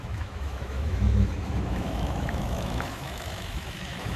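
Road traffic: passing cars make a steady low rumble that swells about a second in.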